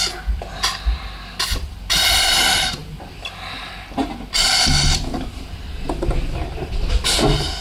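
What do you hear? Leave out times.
Breath blown through a plastic drinking straw into a rubber balloon, inflating it in a series of hissing puffs: a long first blow.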